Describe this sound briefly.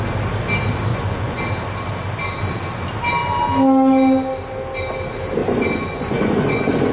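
EMD SW1200 switcher locomotive approaching and passing close, its V12 diesel running with a low rumble that grows louder.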